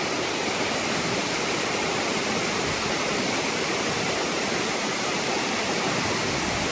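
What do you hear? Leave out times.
Flash-flood waterfall pouring into a canyon and a muddy torrent rushing over boulders: a loud, steady rush of water.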